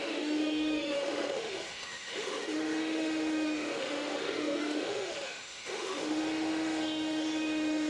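Handheld immersion blender running in a tall plastic beaker, blending a thick creamy sauce with a steady motor hum. Twice, about one and a half and five and a half seconds in, the motor is let off for about a second and then run again.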